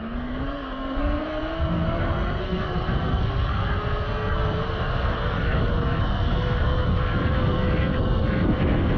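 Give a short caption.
Zipline trolley running down its steel cable: a whine that rises slowly and steadily in pitch as the ride picks up speed, over rushing wind on the microphone.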